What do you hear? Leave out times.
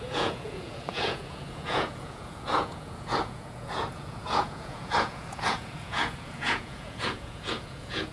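Steam locomotive working a train.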